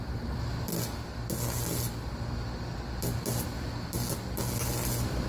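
High-voltage arcing on a homemade bug zapper's wire grid: five short crackling bursts over a steady low hum from its high-voltage transformers.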